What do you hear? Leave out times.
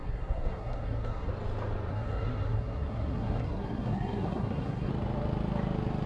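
Motor scooter engine running while riding at town speed, with steady wind and road rumble on the mount-camera microphone. Several drawn-out engine notes sag slowly in pitch as the throttle eases, and there are a couple of brief knocks.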